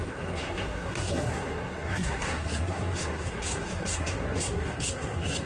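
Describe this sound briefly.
Large tailoring scissors cutting through blouse fabric along chalk lines: a steady run of crisp blade snips, with the cloth rustling as it is handled.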